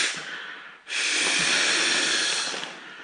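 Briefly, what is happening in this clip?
Long breaths blown into the valve of a Sea to Summit Aeros Premium inflatable camp pillow, inflating it by mouth.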